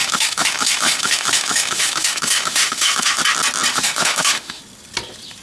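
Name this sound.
spray bottle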